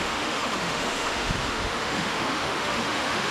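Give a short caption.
Mountain stream rushing steadily over a small rocky cascade close by.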